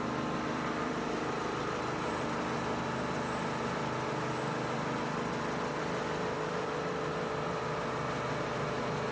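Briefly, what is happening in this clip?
Snack pellet extrusion line running: a loud, steady machine hum from its motors and fans.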